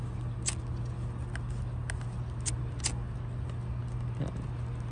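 A disposable lighter's flint wheel being flicked, giving about five sharp clicks over the first three seconds or so, with a steady low hum underneath.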